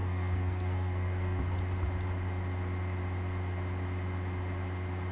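A steady low hum with faint hiss, and a few faint keyboard key clicks as numbers are typed, the clearest about one and a half seconds in.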